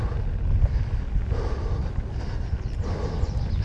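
Mountain bike descending a dirt singletrack at speed: wind buffeting the camera microphone over the rolling noise of knobby tyres on dirt, with light clicks and rattles from the bike.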